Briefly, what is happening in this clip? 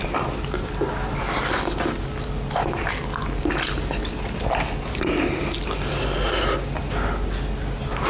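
Eating fried instant noodles: strands slurped in and chewed, with light clicks of wooden chopsticks against the plate.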